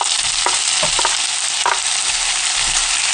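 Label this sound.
frying pan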